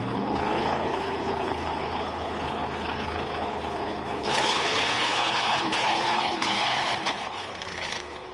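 Pickup truck engine revving hard as the truck launches from a standstill on a dirt course, pitch climbing, held, then climbing again about four and a half seconds in. From then on a hiss with scattered ticks of tyres throwing dirt runs under the engine.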